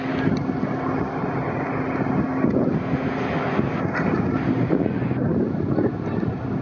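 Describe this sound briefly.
Steady low rumble of city street traffic, with wind buffeting the microphone.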